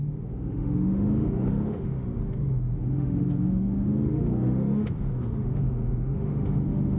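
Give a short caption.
LS3 V8-swapped Porsche 911 accelerating and shifting, heard from inside the cabin. The engine note climbs and drops back several times as it pulls through the gears.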